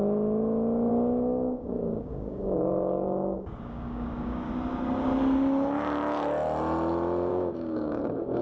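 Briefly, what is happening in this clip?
2006 Ford Mustang GT's supercharged 4.6-litre V8 through long-tube headers, an X-pipe, resonators and home-made muffler deletes.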